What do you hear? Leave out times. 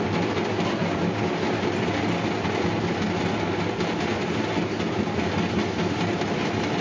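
Loud, steady drone of commercial kitchen equipment: the exhaust hood fan running together with the gas burner under the kadai of frying oil.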